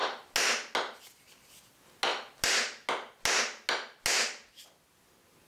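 Cherry wood mallet striking the butt end of a wooden axe handle, driving the handle up into the axe head's eye to seat the head. About nine sharp wooden knocks: three in quick succession, a pause of about a second, then six more at a steady pace, with a faint last tap.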